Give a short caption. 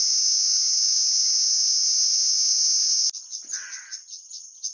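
Nature ambience of insects.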